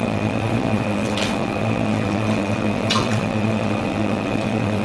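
Steady low hum of the room, with two faint wet clicks about a second and a half and three seconds in: mouth sounds of chewing a sandwich and sipping a drink.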